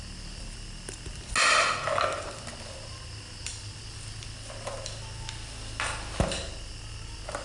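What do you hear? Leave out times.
Handling noise.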